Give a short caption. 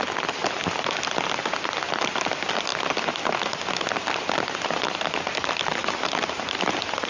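Steady rain falling, a dense hiss thick with fine drop hits.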